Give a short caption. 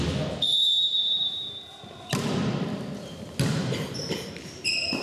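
Volleyball rally in a sports hall: the ball is struck and thuds several times, each hit echoing.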